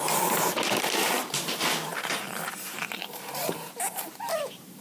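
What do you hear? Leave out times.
Feral cats at a feeding dish.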